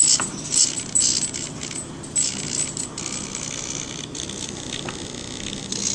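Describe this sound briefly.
Handling noise: irregular rustling and scraping with scattered sharp clicks and small rattles, coming and going in short bursts.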